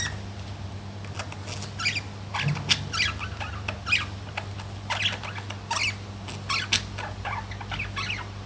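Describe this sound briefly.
Budgerigars giving short chirps and chattering notes at irregular intervals.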